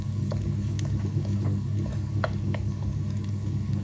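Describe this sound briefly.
Chopped onions sizzling in hot oil in a wok as they fry toward golden brown, stirred with a wooden spoon that scrapes and now and then taps against the pan. A steady low hum runs underneath.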